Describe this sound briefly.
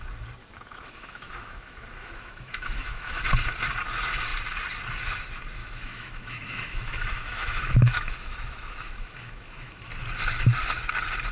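Skis swishing and hissing through powder snow in a series of turns, over a low wind rumble on the microphone, with a few sharp thumps.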